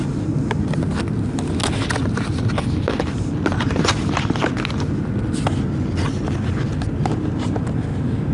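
Cardboard product packaging being opened and handled: a handful of sharp clicks and taps from the box flaps and tray, mostly between about one and a half and four and a half seconds in, over a steady low rumble.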